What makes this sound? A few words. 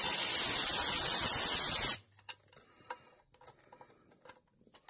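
air tool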